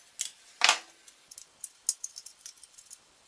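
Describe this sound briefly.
Scattered clicks and clinks of small plastic and metal parts as BMW E30 front indicator lamps are taken apart with a screwdriver on a wooden workbench.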